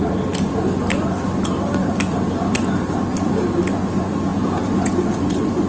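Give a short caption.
A person eating chicken feet and curried rice by hand: wet chewing and lip smacking, with irregular sharp clicks, over a steady low hum.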